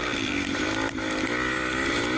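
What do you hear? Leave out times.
Off-road motorcycle engines revving up and down over and over as they labour through mud, the pitch climbing and dropping with each burst of throttle.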